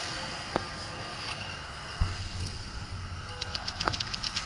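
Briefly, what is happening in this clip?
Experimental electroacoustic sound collage of noisy, mechanical-sounding textures.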